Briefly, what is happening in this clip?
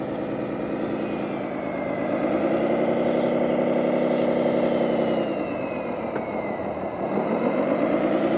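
Engine sound of an RC model Komatsu WA600-6 wheel loader, revving up and settling back several times as it works.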